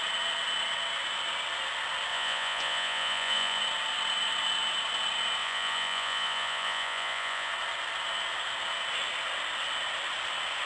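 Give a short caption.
Metal wheels of HO scale model autorack cars rolling over the track, a steady light rushing clatter with a faint high whir running through it.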